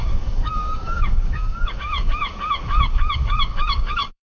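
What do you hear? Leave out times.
Seagull calling: a few drawn-out cries.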